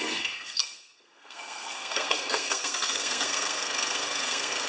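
A Briggs & Stratton single-cylinder push-mower engine being started: it fires at once, falters about a second in, then picks up and runs steadily. It runs with a heavy, rhythmic knock, which the owner thinks comes from a loose blade.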